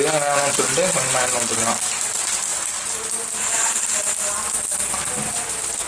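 Noodle omelette frying on a cast-iron tawa: a steady sizzling hiss with fine crackles.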